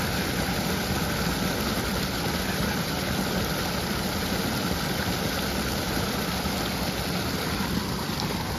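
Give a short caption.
Shallow water running over rocks in a narrow stone-lined channel.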